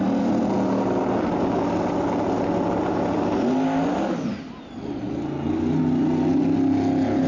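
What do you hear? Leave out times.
Drag race car V8 engines held at steady high revs, loud throughout.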